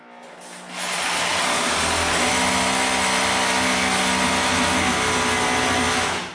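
Hammer drill boring an anchor hole into a concrete floor slab: the motor winds up over about a second, runs steadily under load, and stops near the end.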